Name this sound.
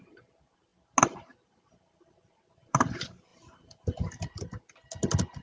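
computer keyboard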